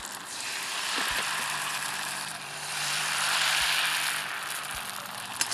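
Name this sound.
frying batter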